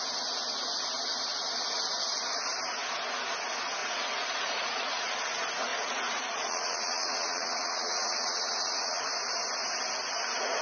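Steady rain falling: a continuous, even hiss with no breaks.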